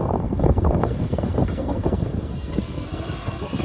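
A driverless Ford Focus running hard with its throttle held open as it bounces across rough ground toward a dirt jump. Thumps and rattles come thick in the first couple of seconds, then the engine drones on more evenly.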